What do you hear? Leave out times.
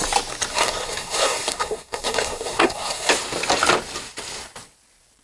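Cardboard toy box being opened by hand.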